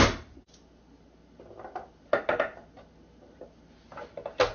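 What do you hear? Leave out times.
Carrots being diced in a manual push-down vegetable chopper: a knife cutting carrot chunks on the plastic blade grid and the lid pressed down hard, forcing them through the blades. Sharp crunching clacks come in bunches.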